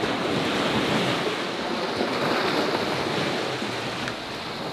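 Steady rush of wind and small waves on open bay water, with some wind buffeting the microphone. It eases off a little toward the end.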